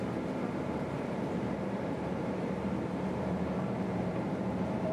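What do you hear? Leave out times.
Inside the cabin of a KiHa 200 diesel railcar pulling away from a station: the diesel engine drones steadily under power over the rumble of wheels on rail. A faint whine edges up in pitch as the train gathers speed.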